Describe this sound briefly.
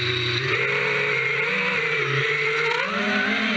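FPV multirotor drone's electric motors and propellers whining, the pitch rising and falling with the throttle several times as it swoops.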